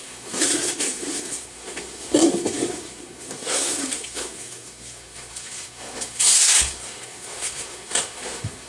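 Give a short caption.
Backboard immobilization straps being pulled and fastened over a patient's body: scattered rustling and clicks.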